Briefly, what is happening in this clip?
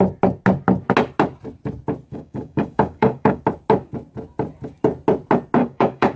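Knife blade chopping raw chicken on a round wooden board.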